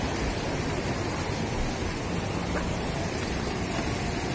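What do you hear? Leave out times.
Steady rushing noise of sea waves and wind.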